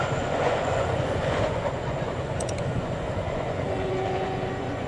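Passenger train running away on the rails, its steady rolling noise slowly fading as the last coach recedes.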